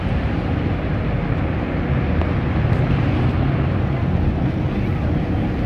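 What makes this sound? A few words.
fountain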